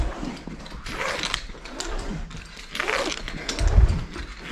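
Caver ascending a rope with a handled rope ascender: heavy breathing and the rasp of the ascender sliding up the rope, one stroke about every one and a half to two seconds, with a dull low thud about four seconds in.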